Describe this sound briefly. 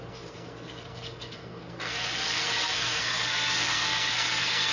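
Small cordless drill-driver spinning an electric fan's rotor shaft in its chuck while wet sandpaper is held against it to take off rust and burrs.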